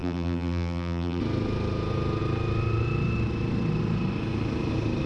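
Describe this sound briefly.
Motorcycle engine running, its pitch rising and falling several times as it revs up and eases off.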